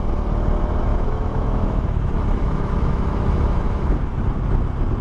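Wind buffeting the microphone while a Bajaj Dominar 250 motorcycle is ridden, its single-cylinder engine running steadily underneath the rumble.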